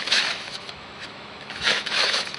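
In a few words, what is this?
packaging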